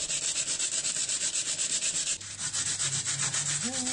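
A dried, hardened tofu blade being rubbed fast back and forth on fine sandpaper to sharpen its edge: a rapid run of rasping strokes, about nine a second, with a short pause about halfway through before the strokes resume.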